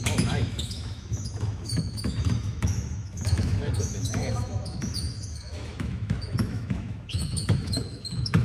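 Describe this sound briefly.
A basketball bouncing and being dribbled on a hardwood gym floor during play, with irregular thuds, amid players' voices in a large, echoing gym.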